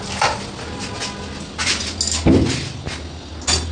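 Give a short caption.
Clicks and metallic clinks of a round knob door lock being handled and fitted.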